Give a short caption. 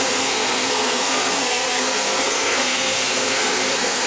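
VH800P vapor blasting machine's gun spraying a water-and-abrasive slurry driven by compressed air onto an aluminium cylinder head: a steady, loud hiss with a faint steady tone under it, unbroken throughout.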